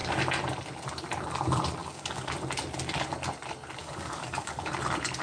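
Wooden spoon stirring a thick potato stew in a metal pot, with irregular light clicks and scrapes of the spoon against the pot.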